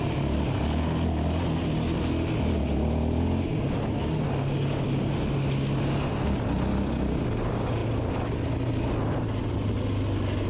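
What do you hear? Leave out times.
Yamaha Raptor 700R quad's single-cylinder four-stroke engine running on a dirt trail.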